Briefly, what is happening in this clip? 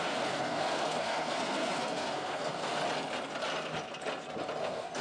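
Ramco RS100P metal-cutting bandsaw being rolled on its casters over rough pavement: a loud continuous rumble and rattle of the wheels and steel stand, with many small knocks over the cracks.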